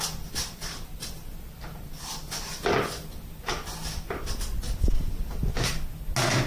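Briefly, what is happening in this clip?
Kitchen knife scraping along an eggplant as the skin is peeled off, in short irregular strokes.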